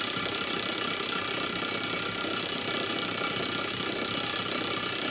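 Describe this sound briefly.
Earthquake XT cordless impact wrench hammering on the pinion nut of a Ford 8.8 rear differential: a few short blips.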